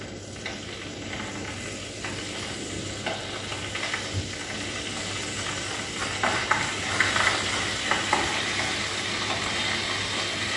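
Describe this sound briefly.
Maunfeld MFK-622BG stainless-steel electric kettle (2150 W) heating a minimum fill of water toward the boil. A hiss with scattered ticks and crackles grows steadily louder.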